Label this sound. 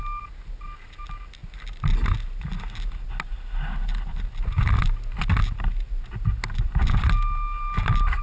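electric motor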